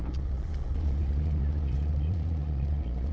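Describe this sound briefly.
A car cabin's steady low road and engine rumble while driving on snowy roads.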